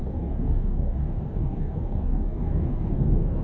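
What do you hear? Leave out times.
Heavy diesel earthmoving machinery running steadily, a continuous low rumble.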